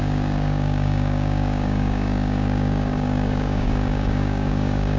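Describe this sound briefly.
Steady electrical buzz of unchanging pitch, several fixed tones under an even hiss, with no rise or fall over the whole stretch: noise on the audio track of an FPV drone's video-receiver recording rather than the sound of the motors.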